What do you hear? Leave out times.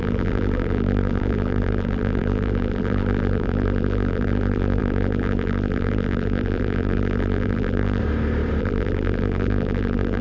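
ATV engine running steadily while riding.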